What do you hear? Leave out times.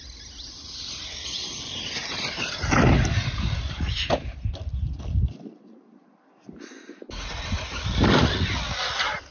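Brushless electric motor of a Traxxas Stampede 4x4 VXL RC truck on a three-cell battery, whining up as it runs at the jump.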